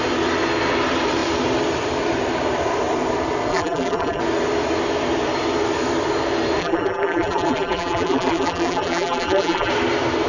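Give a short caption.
MD-80-series airliner's rear-mounted Pratt & Whitney JT8D turbofans running with a steady jet drone and a constant hum underneath.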